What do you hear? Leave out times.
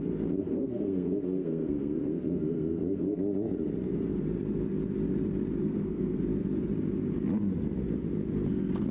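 Tuned 2023 Kawasaki Ninja ZX-4RR's inline-four engine running loud.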